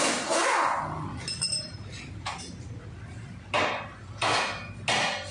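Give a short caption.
Metal hand tools knocking and clinking against the stabilizer-bar bracket and steel subframe of a car's front suspension.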